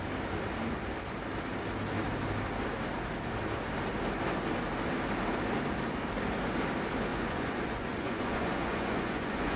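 Heavy rain heard from inside a car: a steady, even rush of noise with a low rumble beneath it.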